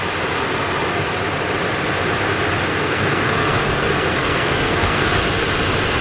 The sounds of the local bakery ventilator
Région de Bruxelles-Capitale - Brussels Hoofdstedelijk Gewest, België - Belgique - Belgien, European Union, 26 March 2013, ~15:00